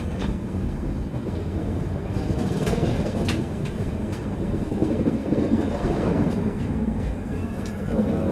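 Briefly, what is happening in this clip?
A passenger train's LHB coaches rolling along the track, with a steady low rumble and hum, and the wheels clacking over rail joints and points a few times as the train pulls into a station.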